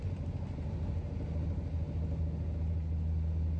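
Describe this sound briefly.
Alexander Dennis Enviro400 double-decker bus's diesel engine, heard from inside the passenger saloon, pulling through its Voith automatic gearbox.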